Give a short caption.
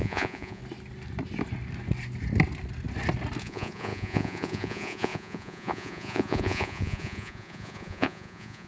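Box turtles' shells and claws knocking and scraping on the plastic walls and floor of a cooler as they crawl and are handled, in irregular clicks and knocks. A steady low hum runs underneath.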